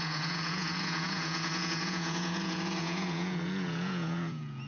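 Tractor diesel engine running flat out with a steady pitch, pulling in a hill drag race. About four and a half seconds in the sound drops away and the engine note fades.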